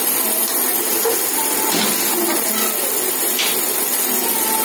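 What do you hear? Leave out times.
Steady hiss of a pot of sauce with meat and fish cooking on the stove.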